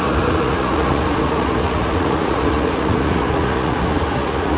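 A Santiago Metro NS-2004 rubber-tyred metro train running at speed, heard from inside the driver's cab: a steady rolling and traction noise with a low hum.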